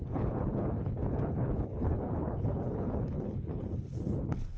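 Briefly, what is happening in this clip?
Snowboard sliding and scraping over snow, with wind rumbling on a moving action camera's microphone.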